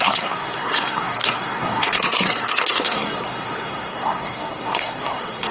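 A kitten playing with a wand toy on a tile floor: quick runs of light clicks and scratches, in bursts of several ticks, the busiest stretch about two seconds in.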